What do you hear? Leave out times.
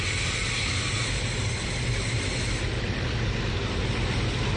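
Alco-engined 442 and 48 class diesel locomotives on an SSR ballast train, engines running with a steady low hum as they approach.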